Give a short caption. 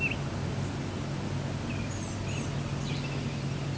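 A few short, faint bird chirps over a low steady hum.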